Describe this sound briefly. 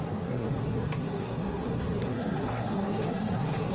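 Electric suburban train at the platform: a steady hum from its equipment.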